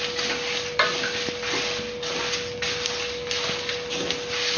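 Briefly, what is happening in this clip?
A wooden spatula stirring niger seeds, dried red chillies and rock salt as they dry-roast in a stainless steel pan. The seeds rustle and scrape constantly, with many light knocks of the spatula against the pan and a few sharper ones. A steady hum runs underneath.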